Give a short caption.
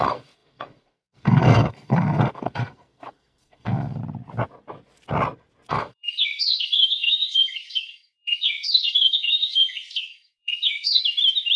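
Cattle mooing: a series of long moos, each rising and falling in pitch.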